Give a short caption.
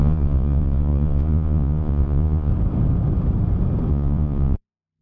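Wind rushing over the microphone of a motorcycle at highway speed, mixed with engine and road noise, steady throughout.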